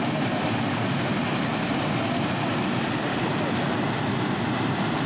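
Floodwater from an overflowing stream rushing steadily over a submerged road: a continuous, even rush of water.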